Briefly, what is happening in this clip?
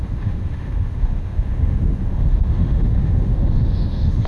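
Mountain bike rolling fast over a dirt trail, picked up by a camera mounted on the bike or rider.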